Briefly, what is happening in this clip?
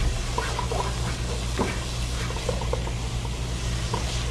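Chopped onion sautéing in olive oil in a pan, sizzling steadily while it is stirred.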